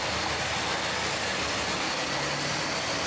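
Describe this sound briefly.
OO gauge model train, a diesel locomotive hauling tank wagons, running along the track: the locomotive's motor hums and the wheels rattle on the rails, with a steady high-pitched whine.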